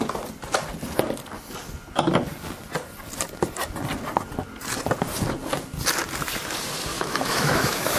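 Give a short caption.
Cardboard shipping box being opened by hand: scattered knocks, taps and rustles as the flaps are pulled open.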